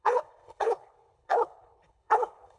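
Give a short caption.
Dog barking treed, reared against a tree trunk and barking up into it.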